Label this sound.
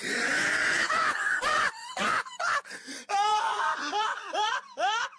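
laughter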